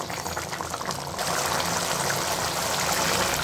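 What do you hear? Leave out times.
Goat tripe boiling in a frothy spiced water gravy in a wide pan, bubbling steadily as the liquid cooks down, with a few clicks of a metal spatula in the pan.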